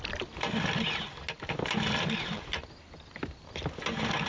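Evinrude 6 hp outboard being pull-started: about three yanks on the recoil starter, each turning the engine over briefly without it catching. The owner suspects fuel is not getting through after the motor has sat for a while.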